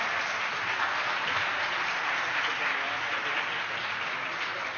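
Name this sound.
applause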